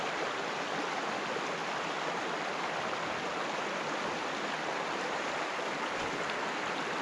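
Shallow river water rushing over a gravel riffle: a steady, even rush of flowing water.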